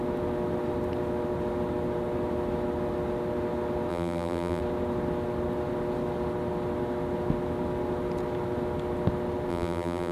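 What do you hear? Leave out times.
Steady hum of a small electric motor, such as a fan, running at one speed, with several steady tones layered in it and a few faint clicks.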